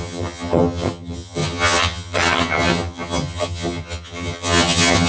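Someone rummaging through craft supplies: a thump about a second in, a sharper knock a little before the middle, and rustling and clatter in between and near the end.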